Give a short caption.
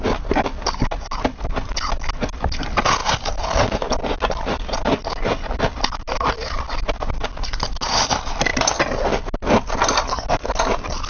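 Hard frozen ice being bitten and chewed right at the microphone: loud, dense crunching and crackling, one crunch after another with barely a pause.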